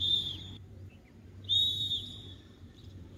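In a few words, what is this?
whistle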